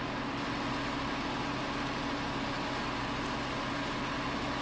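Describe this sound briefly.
A steady, unchanging machine hum: a low drone with a fainter higher tone over a soft hiss.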